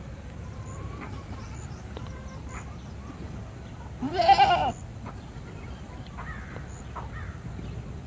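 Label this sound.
animal call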